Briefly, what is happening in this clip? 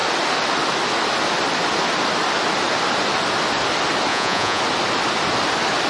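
Steady rushing noise of running water.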